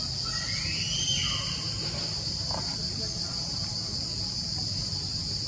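Insects chirring steadily at a high pitch in the forest, with a faint gliding call that rises and then falls about half a second in.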